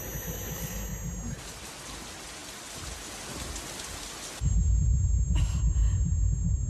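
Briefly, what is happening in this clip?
Fight sounds.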